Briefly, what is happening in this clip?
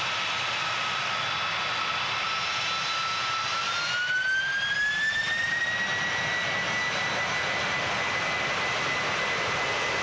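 Boeing 747-400's four jet engines spooling up to takeoff power.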